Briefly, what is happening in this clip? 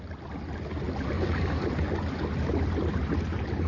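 A kayak's motor running steadily with water rushing and gurgling along the hull.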